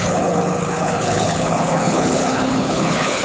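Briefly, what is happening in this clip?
Tractor engine running steadily under load, driving a Maschio Gaspardo Scorpion forage chopper that is cutting Napier grass, with the rushing noise of the chopping over the engine's hum.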